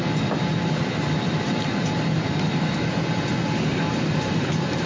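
Steady airliner cabin noise inside an Airbus A321neoLR: a constant low hum with an even rush of air, and a few faint ticks.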